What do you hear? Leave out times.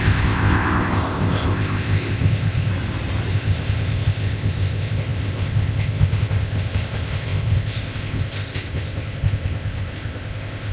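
Double-stack intermodal freight cars rolling past on the rails: a steady low rumble of steel wheels on track, with clickety-clack.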